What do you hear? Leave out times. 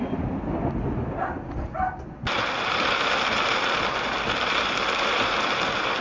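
Thunder from a close lightning strike.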